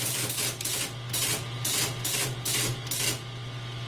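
Teletype Model 33 ASR printing characters one at a time as they arrive over its 20 mA current loop at 110 baud. There is a short clack for each letter, about ten in all at two or three a second, over the steady hum of its running motor.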